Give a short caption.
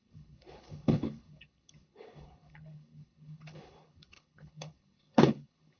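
Plastic food containers and a kitchen knife being handled and set down on a table: a few sharp clicks and knocks.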